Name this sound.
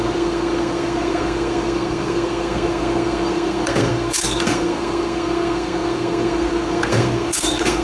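laser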